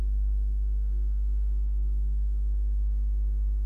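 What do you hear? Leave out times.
Steady electrical mains hum: a loud low buzz with a stack of overtones.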